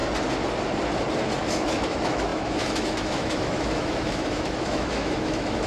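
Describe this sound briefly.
Vintage 1930s New York City subway train running through a tunnel, heard from inside the car: a steady loud rumble with wheels clattering over the rail joints.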